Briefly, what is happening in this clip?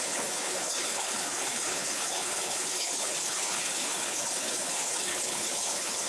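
Narrow-gauge 4-4-0 steam locomotive approaching and passing, its steam hissing with regular exhaust beats, growing louder as it comes near.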